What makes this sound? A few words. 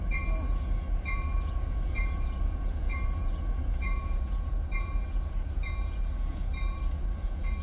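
diesel locomotive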